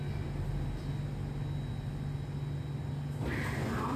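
Steady low hum inside an Alstom Metropolis C830 metro carriage, with a faint steady high-pitched tone above it. About three and a half seconds in, a sudden rush of noise starts as the carriage doors begin to slide open.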